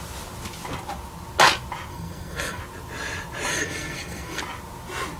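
A sealed DVD case being opened by hand: one sharp click about a second in, then faint rustling and scratching.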